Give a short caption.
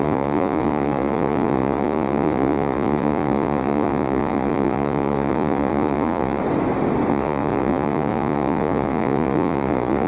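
Shallow rocky stream rushing over boulders in small rapids: a steady, loud rushing of water.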